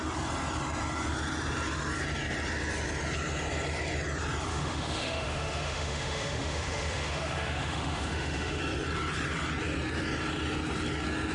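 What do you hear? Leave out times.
Crawler rice combine harvester engine running steadily, with a slow wavering, phasing quality. Two brief clicks stand out.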